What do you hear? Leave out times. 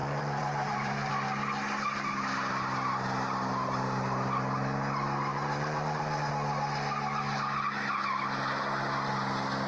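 A 1999 GMC Jimmy doing a burnout: the engine is held at high revs while the tires spin and squeal on asphalt.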